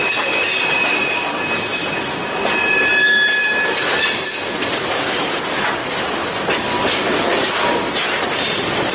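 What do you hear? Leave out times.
A freight train's cars (tank cars, a covered hopper, boxcars) rolling past close by, a steady loud rumble and clatter of steel wheels on rail. Thin high wheel squeals come and go throughout as the cars take the curve through the junction.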